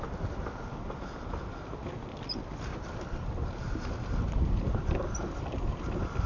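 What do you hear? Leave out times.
Wind rumbling and buffeting on an action camera's microphone, a steady low noise with no voices over it.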